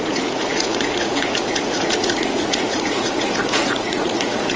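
Cat chewing and gnawing on a piece of raw meat: quick, irregular wet clicks and smacks, several a second, over a steady background hiss.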